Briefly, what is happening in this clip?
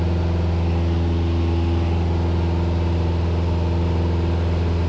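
Cessna 172M's four-cylinder piston engine and propeller running steadily in flight, heard from inside the cockpit as a constant low drone.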